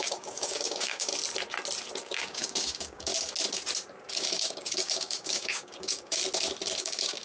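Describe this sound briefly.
Plastic lids and sliding blocks of a Nina Ottosson Dog Brick puzzle feeder clattering as a dog noses and paws at them: a rapid, irregular run of small hard clicks and knocks.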